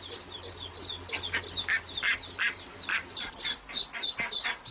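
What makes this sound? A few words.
duck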